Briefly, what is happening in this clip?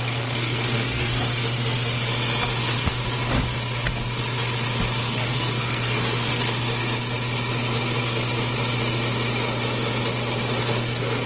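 Atlas-built Craftsman 6-inch bench lathe running steadily under its electric motor and belt drive: a constant motor hum with the whir of the spindle and drive, as the tool turns an aluminum workpiece.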